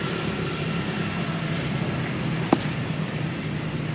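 A steady low hum of background noise, with one sharp click a little over halfway through from hands handling the drone and its parts while the propellers are being fitted.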